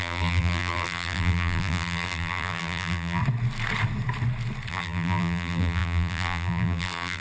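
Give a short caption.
Wind buffeting a bow-mounted camera on a small sailboat under way, with water rushing past the hull.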